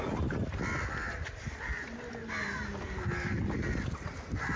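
Short harsh animal calls repeating several times a second over low background noise.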